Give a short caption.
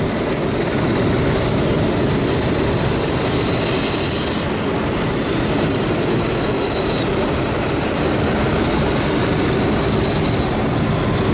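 Sikorsky Black Hawk twin-turboshaft helicopters.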